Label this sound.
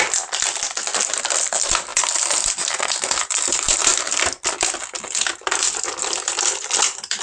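plastic bag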